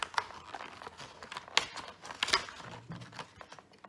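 Cardboard door of a Kinder advent calendar being torn open and a foil-wrapped chocolate pulled from its compartment: irregular crinkling and tearing crackles, with a few sharper snaps.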